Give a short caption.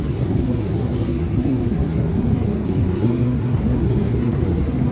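Wind buffeting the phone's microphone: a steady, low rumble.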